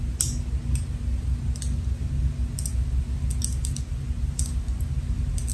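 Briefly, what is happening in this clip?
Long fingernails scratching through short hair on the scalp: a string of irregular crisp scratches and ticks, over a steady low hum.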